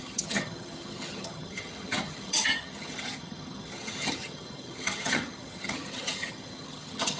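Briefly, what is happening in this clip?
Trowel spreading and scraping wet cement across a glass mirror in short, irregular strokes.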